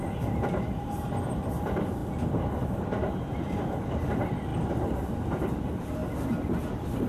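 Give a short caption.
Sotetsu 10000 series electric commuter train running at speed: a steady rumble of wheels on rail with repeated clicks from rail joints.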